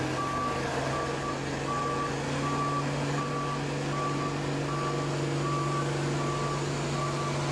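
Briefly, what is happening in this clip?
Farm tractor engine working hard at a steady pace while pulling a weight sled.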